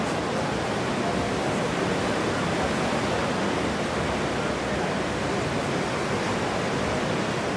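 Breaking ocean surf: a steady, even wash of noise with no distinct events.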